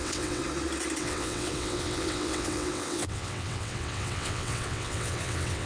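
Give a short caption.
Pork, cabbage and beaten egg frying in a frying pan: a steady sizzle.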